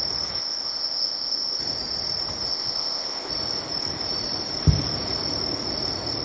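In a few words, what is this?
fireworks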